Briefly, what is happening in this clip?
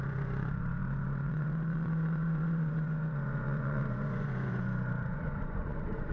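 Ducati motorcycle engine running on the road, heard from a camera mounted on the bike.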